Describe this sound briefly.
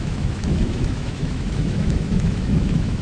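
Steady rain falling.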